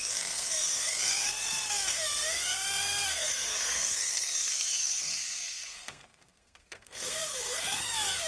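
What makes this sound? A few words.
electric drill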